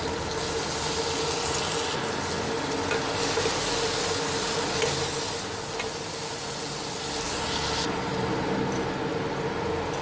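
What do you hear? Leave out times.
Diced tomato, carrot and egg sizzling in a nonstick frying pan while a spatula stirs and scrapes, with a steady hum underneath.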